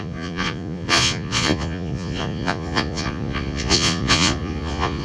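Irregular clicks and clacks of a socket wrench, about two or three a second, with a few short scrapes, as the plastic oil filter housing cap on the Amarok's engine is worked loose.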